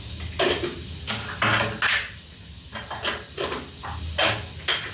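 Kitchen items being handled on a countertop: a run of irregular knocks and clinks, the loudest about two seconds in.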